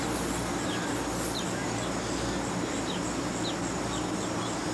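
Outdoor ambience: a steady low background hum with faint, short, falling chirps repeating about once a second.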